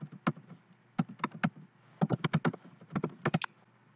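Typing on a computer keyboard: a lone keystroke, then three short runs of quick key clicks about a second apart, stopping shortly before the end.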